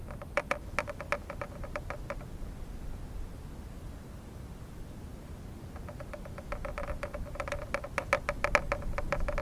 geesow: salveymühle - the city, the country & me: fence
stormy evening, fence rattling in the wind
the city, the country & me: january 3, 2014
Gartz, Germany, 3 January 2014